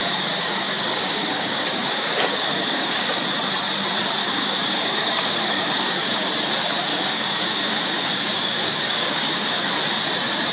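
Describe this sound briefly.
Steady, high-pitched drone of forest insects, holding two constant shrill pitches.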